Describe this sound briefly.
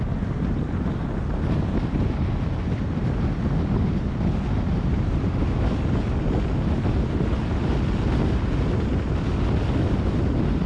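Steady wind rushing over the microphone of a moving vehicle, with a constant low road rumble underneath.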